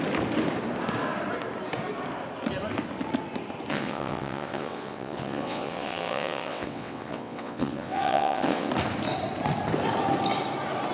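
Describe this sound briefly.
Futsal game play on a wooden gym floor: voices shouting and echoing around the hall, sneakers squeaking, and the ball knocking off feet and the floor.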